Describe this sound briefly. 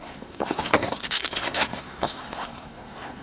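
German shorthaired pointer playing in snow.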